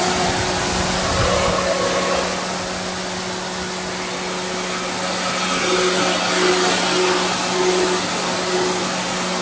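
AVS aftermarket 10-blade high-speed electric fan, rated at 12,000 rpm, running on a Perodua Myvi's air-conditioning condenser: a loud, steady rush of air with a steady low hum under it.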